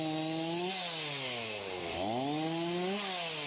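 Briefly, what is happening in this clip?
Stihl MS-290 Farm Boss two-stroke chainsaw cutting up a fallen dead pine. The engine revs up and falls back several times.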